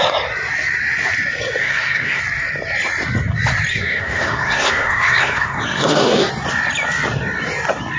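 Wild birds calling steadily in the background, with a brief louder rustle about two-thirds of the way through.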